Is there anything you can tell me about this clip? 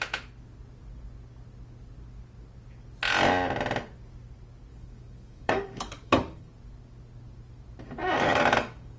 Sound effects > Objects / House appliances
squeaking of rotating desk chair
An old rotating office chair that squeaks when turned while sitting on it. Recorded with Zoom H2.
chair, creak, office, rotating, squeak